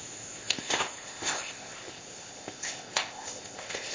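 Panch phoron seeds crackling in hot mustard oil in a karahi: irregular sharp pops every half second or so over a faint hiss.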